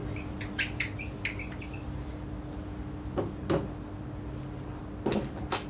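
Whiteboard marker squeaking and tapping against the board in short strokes as equations are written, with a few sharper taps about three and a half and five and a half seconds in.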